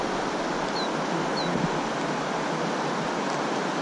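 River water running steadily over the riffles in an even rushing noise, with two faint short high chirps about a second and one and a half seconds in.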